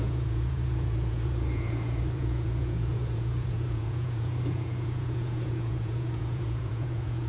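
Steady low electrical-sounding hum of room background, with a few faint light clicks as small plastic Mega Bloks figure pieces are handled.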